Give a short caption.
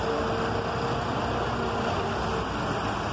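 City buses running through a flooded street: a steady engine drone with a faint whine, mixed with the rush of water pushed aside by the wheels.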